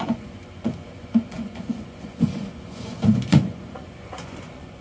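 A series of about eight soft, irregular knocks and bumps, the loudest a cluster a little past three seconds in.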